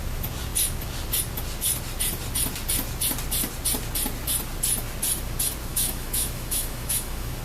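Rubber hand bulb of a manual blood pressure cuff being squeezed over and over, each squeeze a short airy puff, about three a second, pumping the arm cuff up tight; the puffs slow and stop near the end.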